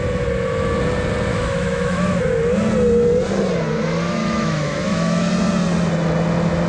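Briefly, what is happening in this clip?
iFlight Nazgul Evoque 5 FPV quadcopter's brushless motors and propellers whining as it flies.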